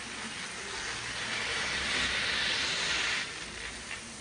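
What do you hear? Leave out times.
Service workshop ambience.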